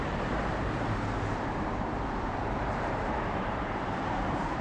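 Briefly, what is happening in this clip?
City road traffic on a wet, snowy road: a steady hiss of tyres and engines.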